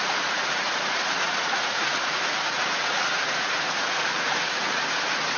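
Pieces of pitha batter frying in hot oil in a steel wok: a steady sizzle.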